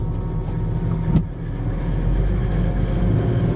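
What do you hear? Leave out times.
Tractor engine running steadily, heard from inside the cab.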